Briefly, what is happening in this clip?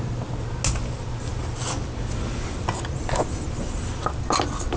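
Scattered small clicks and light scraping as hands work rubber O-rings and spacers onto a Bosch EV1 fuel injector and dab it in a tub of petroleum jelly.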